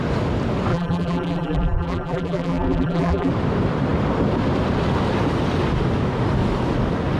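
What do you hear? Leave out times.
Sea waves breaking and washing over shore rocks, a steady surf wash.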